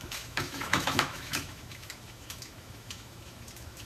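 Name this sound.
packaging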